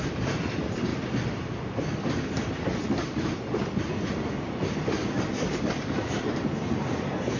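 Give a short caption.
Container flatcars of a long freight train (Koki 104 and Koki 107 wagons) rolling steadily past, wheels clacking over the rail joints in a continuous rumble, with a few faint brief high wheel squeaks.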